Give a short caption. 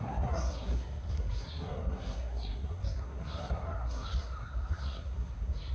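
Birds chirping over and over in short, quick, downward-sliding notes, over a steady low rumble of outdoor background noise.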